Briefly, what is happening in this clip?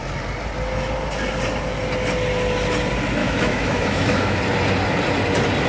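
Serbia Cargo 661-162, an EMD G16 diesel-electric locomotive with a two-stroke V16 engine, approaching slowly and passing.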